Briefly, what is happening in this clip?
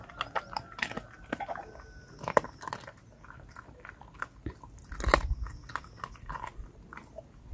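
A dog chewing and crunching food scraps off the ground: an irregular run of sharp cracks and crunches.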